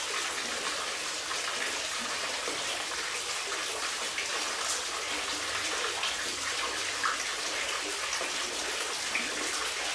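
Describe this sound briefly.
Running water trickling and splashing steadily, with small drips and splashes scattered through it.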